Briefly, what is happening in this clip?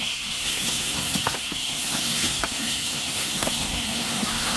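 Footsteps and rustling as two people wade through ferns and undergrowth, with scattered snaps of stems, over a steady high drone of forest insects.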